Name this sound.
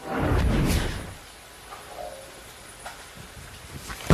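bowling ball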